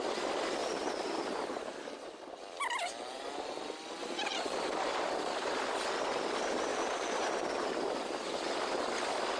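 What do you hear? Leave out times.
Motorcycle on the move, with steady wind and road noise rushing over the rider's microphone.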